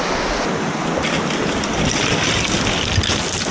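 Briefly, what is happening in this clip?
A creek rushing steadily.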